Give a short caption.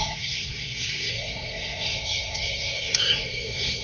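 Night ambience: a steady, high chorus of chirping insects such as crickets, pulsing throughout. Over it come scattered whistled animal calls that slide in pitch.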